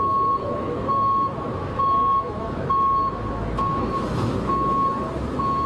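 Vehicle reversing alarm beeping in a single steady tone, a little faster than once a second, over a low continuous rumble of street noise.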